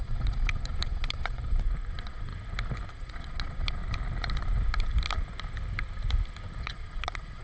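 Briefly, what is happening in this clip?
Riding a motorcycle in the rain: steady low wind rumble on the camera's microphone, with scattered sharp ticks of raindrops striking the camera.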